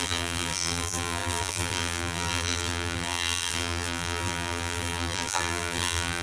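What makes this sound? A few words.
dishes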